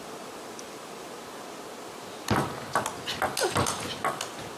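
Table tennis ball and rackets: after a quiet pause, the serve lands about halfway in, then a rally as a rapid string of sharp clicks, ball striking rubber and bouncing on the table, about ten in two seconds.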